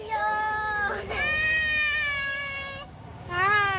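High-pitched voices calling out in long, drawn-out cries, like playful shouts. The longest is held for about a second and a half. After a short pause near the end, another starts.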